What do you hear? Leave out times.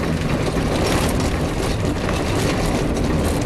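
Rally car engine running under load over rough grass tracks. Its pitch climbs and drops back several times as the car accelerates and the gears change, over a steady rumble and rattle of the car bouncing on the uneven ground.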